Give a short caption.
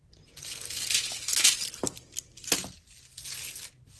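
Packaging being handled and pulled open by hand.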